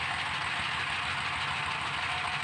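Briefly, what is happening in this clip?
Small stationary diesel engine running steadily at a constant speed, driving the pump on the well-drilling rig.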